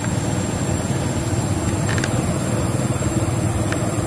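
Steady rushing outdoor background noise, with a few brief high squeaks about two seconds in and again near the end.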